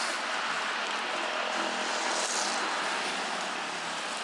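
Steady noise of road traffic passing on the street, engines and tyres, with a brief higher hiss about halfway through.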